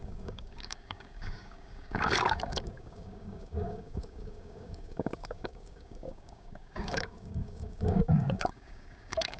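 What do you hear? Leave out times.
Water heard through an underwater camera housing: muffled sloshing and gurgling, with a few sharp knocks.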